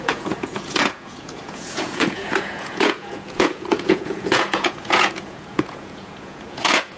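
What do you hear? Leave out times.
Plastic VHS clamshell cases and cassettes being handled: an irregular run of sharp clicks and clacks, with a few louder ones spread through.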